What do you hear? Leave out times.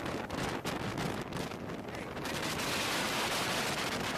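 Storm wind gusting at 60 mph and more, blasting the microphone.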